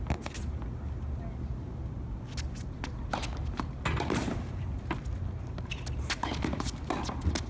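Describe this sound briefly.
Tennis rally on a hard court.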